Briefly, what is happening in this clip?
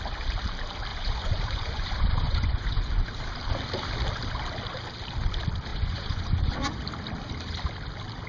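Water gurgling and lapping along a small Sunfish sailboat's hull as it sails, with wind buffeting the microphone in a steady low rumble.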